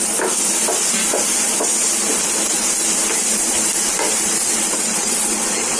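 Chopped vegetables sizzling in oil in a nonstick frying pan while a wooden spatula stirs them, with several scattered taps and scrapes of the spatula against the pan.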